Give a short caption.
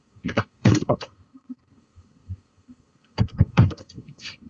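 Computer keyboard typing in four short runs of quick key clicks, with pauses between them.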